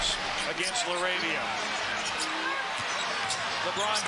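Low-volume NBA game broadcast audio: a basketball dribbled on a hardwood court, with faint commentator speech over the arena background.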